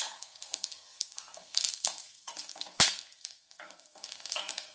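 Whole spices (cinnamon, cloves, cardamom, fennel seeds) spluttering in hot oil in a stainless steel kadai: a faint sizzle broken by irregular sharp pops, the loudest about three seconds in. A wooden spatula stirs them near the end.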